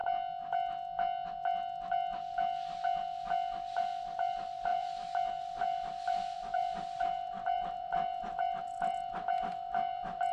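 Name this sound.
level crossing alarm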